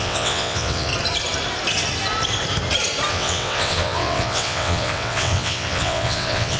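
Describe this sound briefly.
Live basketball game sound in a large indoor hall: a ball bouncing on the wooden court among indistinct voices of players and spectators.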